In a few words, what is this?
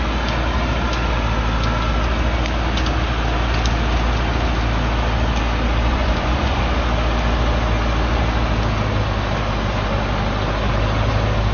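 truck engine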